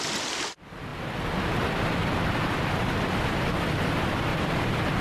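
Steady rush of flowing creek water, broken by a brief dropout just under a second in.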